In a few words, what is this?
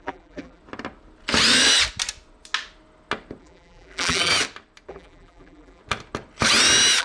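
impact driver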